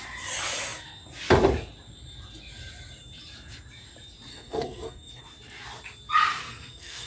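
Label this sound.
water tap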